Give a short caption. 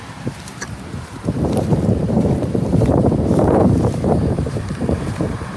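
Wind buffeting a phone's microphone outdoors.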